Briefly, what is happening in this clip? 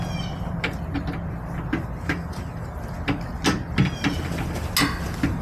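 Backyard hens pecking and scratching in dry dirt: a scatter of sharp ticks and taps.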